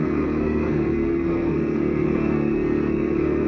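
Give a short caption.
Honda CB300F's single-cylinder engine running at a steady cruising speed.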